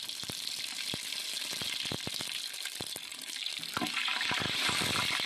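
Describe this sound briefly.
Whole spices (bay leaves, cinnamon and fennel seeds) sizzling and crackling in hot oil in a metal pot, while a spatula stirs them.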